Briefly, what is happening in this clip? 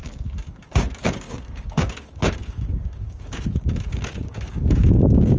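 Metal frame and chain of a homemade aluminium-tube kayak trolley clinking and knocking as it is handled and folded, a handful of separate sharp clanks.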